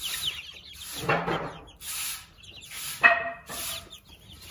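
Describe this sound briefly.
A flock of young chicks peeping continuously in quick, high, falling chirps.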